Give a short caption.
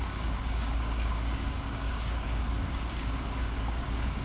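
Steady outdoor background noise: a deep low rumble under an even hiss, with a faint on-and-off hum and a few short sharp clicks scattered through.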